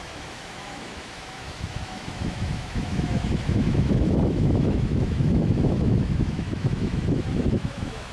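Wind buffeting the camcorder's microphone: a low rumbling that picks up about two seconds in, gusts unevenly and eases just before the end, over a steady hiss.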